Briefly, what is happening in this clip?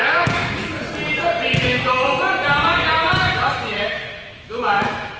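Several high-pitched young voices calling and shouting over one another throughout, echoing in a large sports hall, mixed with the sharp thuds of a volleyball being hit and bouncing on the floor.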